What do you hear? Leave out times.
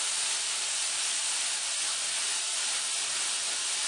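Friction stir welding machine working aluminium plate, its spindle tool turning in the joint: a loud, steady hiss that does not change.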